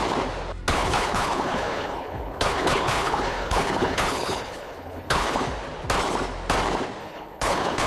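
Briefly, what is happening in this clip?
Springfield Armory XD-M Elite 3.8 compact pistol firing full metal jacket rounds.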